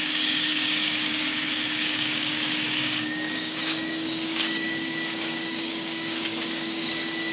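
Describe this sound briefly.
Paint spray gun hissing as the trigger is held, fed by the steady whine of its air-supply motor.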